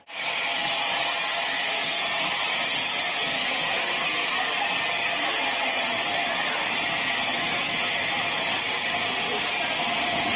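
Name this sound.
steam locomotive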